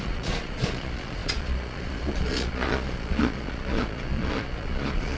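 A person chewing a mouthful of Cheerios: a run of faint crunches, roughly two a second.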